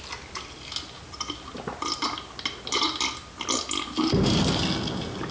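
Soft sips and swallows from a glass jar. A little past halfway comes a sudden deep boom that rumbles away over about a second: an explosion set off at a nearby federal law enforcement training facility. A sharp click follows shortly after.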